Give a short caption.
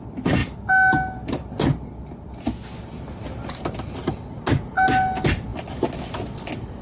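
Irregular metal clicks and knocks as a screwdriver is worked inside a Chevrolet's jammed automatic gear-selector mechanism, whose shift lever is broken.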